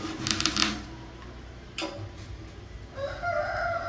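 A hand chisel scraping the spinning coconut-wood vase on a wood lathe, a rapid rasping that stops about a second in. A single knock follows near two seconds, then a rooster crows, one long call starting about three seconds in.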